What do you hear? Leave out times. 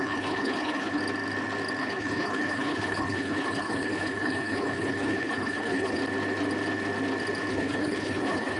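Drill press running steadily with a constant whine and hum while countersinking holes in an aluminium plate.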